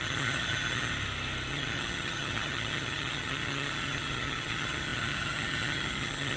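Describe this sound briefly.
ATV engine running steadily while being ridden along a dirt trail, its pitch shifting a little now and then as the throttle changes.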